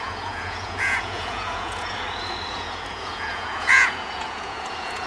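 Crows cawing a few times, the loudest call about three and a half seconds in, over the faint low rumble of an approaching train.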